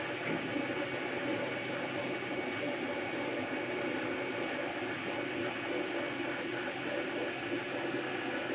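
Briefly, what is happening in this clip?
MakerBot Replicator 2 3D printer printing in PLA: a steady whir with a few held tones from the stepper motors driving the extruder head, over the hiss of its cooling fan.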